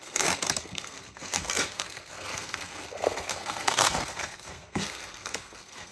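Clear plastic bagging crinkling in irregular bursts as hands pull it open and unwrap it.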